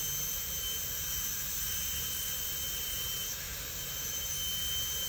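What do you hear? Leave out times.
High-speed air-turbine dental handpiece whining steadily as its bur grinds down the walls of a plastic typodont tooth for a crown prep, with the hiss of its water spray.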